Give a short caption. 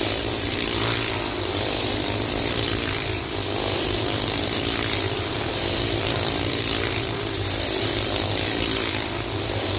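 Several small motorcycle engines running hard inside a steel mesh globe of death, a loud continuous buzzing drone as the bikes circle the sphere.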